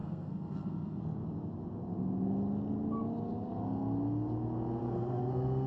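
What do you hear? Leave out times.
Holden VF Commodore SV6 ute's 3.6-litre V6 under hard acceleration, its pitch climbing through the revs.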